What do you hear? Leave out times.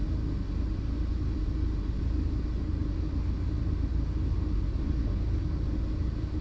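Steady low rumble in the driver's cab of a BLS MUTZ RABe 515 electric multiple unit.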